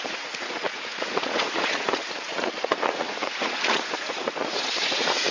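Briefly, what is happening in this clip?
Sea water splashing and lapping against the side of a small fishing boat, with wind buffeting the microphone: a steady rushing noise broken by many quick splashy crackles.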